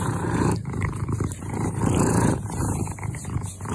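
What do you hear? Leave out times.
A content tabby cat purring close up.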